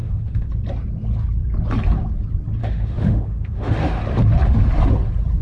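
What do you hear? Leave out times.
Water lapping and slapping in irregular splashes against the hull of a small drifting boat, over a steady low rumble.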